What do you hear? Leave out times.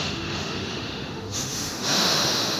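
A sleeping person snoring.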